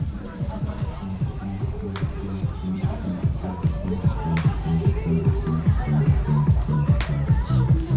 Baishatun, 苗栗縣通霄鎮 - Walk through the alley
Matsu Pilgrimage Procession, Crowded crowd, Fireworks and firecrackers sound, Walk through the alley in the village
Tongxiao Township, 白西68-1號, 9 March